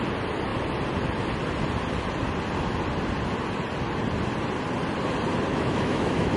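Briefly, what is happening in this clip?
Ocean surf.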